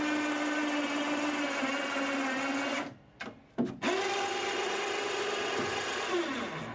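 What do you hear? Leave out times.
Electric hoist motor whining steadily as it moves an outboard onto the test tank. It is stopped and started.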